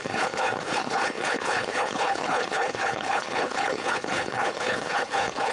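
Handsaw sawing through a forearm-thick piece of hard, wet, bark-seasoned firewood with a steady rhythm of back-and-forth strokes. The wood is so hard and wet that it is slow going.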